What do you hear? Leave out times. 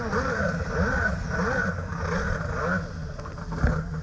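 Stand-up jet ski's two-stroke engine revving up and down over and over.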